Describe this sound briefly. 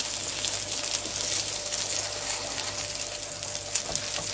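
Minced-lamb burger patties sizzling in oil on a flat nonstick griddle pan.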